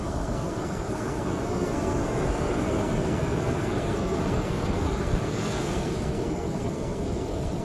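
Ocean surf breaking and washing up a sandy beach: a continuous rushing of water that swells a little in the middle, with a brighter hiss of foam about six seconds in.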